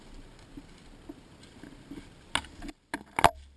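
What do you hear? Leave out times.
Branches and leaves scraping and knocking against a helmet camera's waterproof housing while walking through thick brush, heard muffled through the case.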